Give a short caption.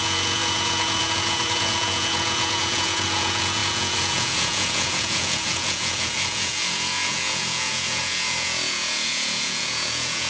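Electric diamond core drill running steadily, its water-fed core bit grinding into a brick wall. A high motor whine sits over the grinding and dips in pitch and recovers a few times.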